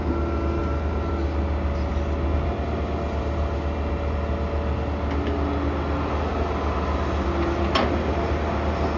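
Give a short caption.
Kobelco SK120-1 excavator's diesel engine running steadily as it works, with four sharp clanks over the steady drone.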